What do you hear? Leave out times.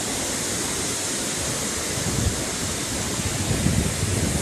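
Flooded waterfall and rapids: muddy water pouring over rock in a steady, loud rush.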